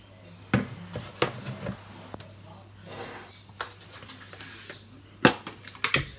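Plastic bowls and containers handled on a kitchen counter: a string of short knocks and clacks as a large mixing bowl is set down and a small plastic tub is picked up, the two loudest knocks near the end.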